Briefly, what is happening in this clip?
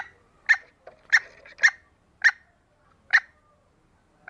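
Red junglefowl hen clucking.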